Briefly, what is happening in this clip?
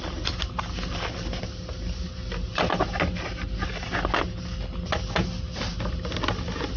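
Handling noise: irregular sharp clicks, taps and rustles as multimeter probes and the phone are moved about over a wooden workbench, with a faint steady hum underneath.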